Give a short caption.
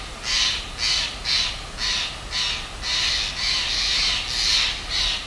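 Birds calling in agitation.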